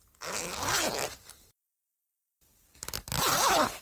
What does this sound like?
Sound effects > Objects / House appliances
Opening & closing zipper on a bag
Opening and closing the zipper on a small bag. Made by R&B Sound Bites if you ever feel like crediting me ever for any of my sounds you use. Good to use for Indie game making or movie making. This will help me know what you like and what to work on. Get Creative!
closing, zipper, open, close, bag, opening